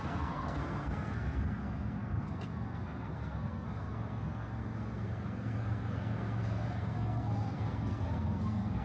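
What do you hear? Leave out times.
City street traffic: a motor vehicle's engine running nearby, growing gradually louder.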